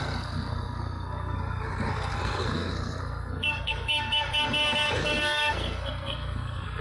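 Classic Volkswagen Beetles and vans driving past with a steady low engine rumble. About three and a half seconds in, a car horn gives a quick string of short toots and then one longer blast.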